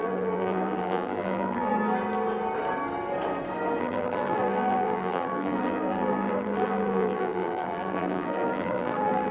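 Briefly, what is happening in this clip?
Church tower bells in change ringing: a full-circle peal of several bells struck one after another in a steady, even rhythm, their tones overlapping, heard from the ringing chamber beneath them.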